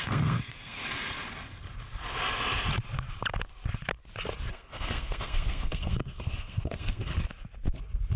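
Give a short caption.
Snowboard sliding and carving on snow: scraping surges that swell and fade with each turn.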